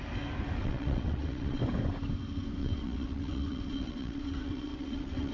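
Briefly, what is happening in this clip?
Wind and road rumble on the microphone of a moving bicycle, with a steady hum running through it.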